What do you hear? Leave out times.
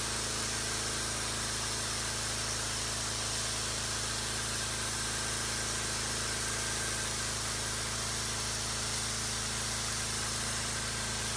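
Generac 2500 PSI pressure washer running steadily under load, with the hiss of its high-pressure spray striking concrete from the wand's nozzle.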